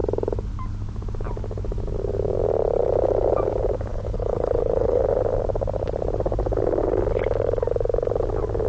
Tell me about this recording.
common frogs and common toads in a garden pond ... xlr sass on tripod to zoom h5 ... bird call ... distant tawny owl 01:17:00 plus ... unattended time edited extended recording ...